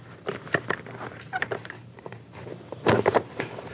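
Foam-and-fabric cheek pad being pushed back into an Icon Airflite motorcycle helmet's liner by hand: rubbing and rustling with a few light clicks in the first second or two, then a louder cluster of clicks and knocks about three seconds in as the pad is pressed home.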